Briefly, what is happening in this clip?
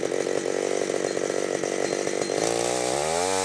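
Chainsaw cutting into the base of a large tree trunk in a felling cut. The engine runs loud under load, its pitch dipping and recovering a few times as the chain bites.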